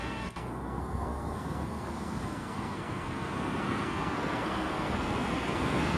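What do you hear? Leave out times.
Busy road traffic dominated by heavy diesel trucks climbing a grade at low speed: a continuous engine rumble with tyre and road noise.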